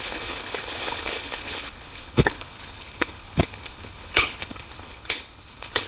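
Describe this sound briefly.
Steady rain with scattered crackles from a wood campfire.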